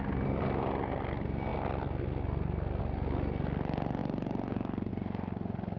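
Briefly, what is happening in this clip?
Helicopter rotor and turbine noise in flight.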